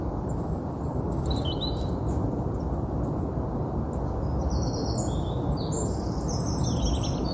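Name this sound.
bird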